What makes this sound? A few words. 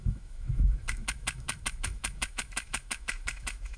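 airsoft gun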